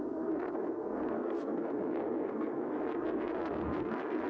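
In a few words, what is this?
wind noise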